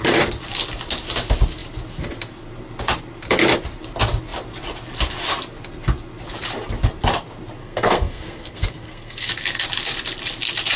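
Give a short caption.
Cardboard trading-card hobby box (Upper Deck SPX Football) being handled and opened: scattered knocks, taps and cardboard rustles as the flap is lifted.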